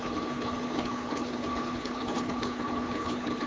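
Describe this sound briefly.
Shrimp and meat skewers sizzling on a switched-on electric griddle: a steady sizzle with faint scattered crackles over a constant electrical hum.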